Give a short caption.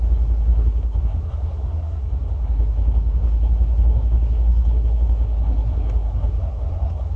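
Land Rover Discovery 2 driving slowly through soft beach sand: a steady low rumble of engine and tyres that swells a little now and then.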